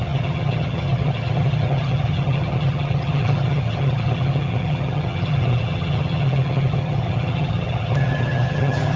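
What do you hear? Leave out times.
A steady low mechanical hum, like a fan or small motor running.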